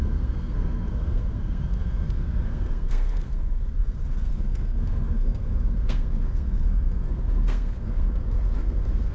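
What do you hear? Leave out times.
Steady low rumble heard inside the cabin of an Airbus A380 around landing.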